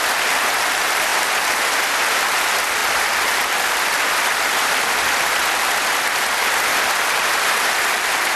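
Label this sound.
audience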